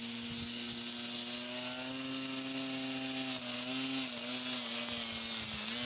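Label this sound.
brushless motor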